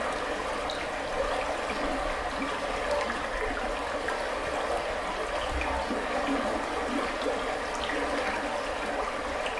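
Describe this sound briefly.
Shallow river running over a rocky bed: a steady rushing and burbling of water. Underneath is a low rumble, and a few brief pops occur.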